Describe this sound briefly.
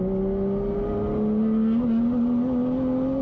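Toyota 1JZ VVTi 2.5-litre inline-six in a drifting Nissan 240SX S13, heard from inside the cabin. It is revved hard and held at high revs, and its pitch drops sharply several times.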